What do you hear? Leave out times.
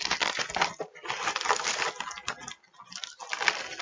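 Two air-filled 20-inch Qualatex Starpoint foil balloons crinkling and crackling as their necks are knotted together by hand, with irregular small clicks from the foil.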